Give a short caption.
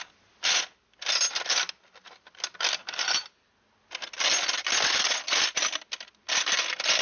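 Steel combination wrenches clinking and clattering in a tool chest drawer as they are rummaged through, in several bouts of rattling with short pauses between.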